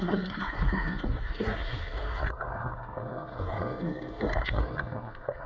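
Muffled underwater sound picked up by a submerged camera: water sloshing and bubbling with many small crackles and clicks over a low rumble. The higher sounds drop away abruptly about halfway through.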